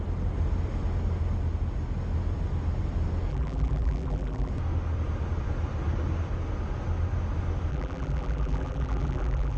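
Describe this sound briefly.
Cessna 172's piston engine and propeller droning steadily in flight, with a constant rush of wind noise over it.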